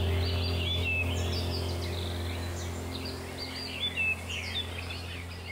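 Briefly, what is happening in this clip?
Birds chirping over a steady low hum.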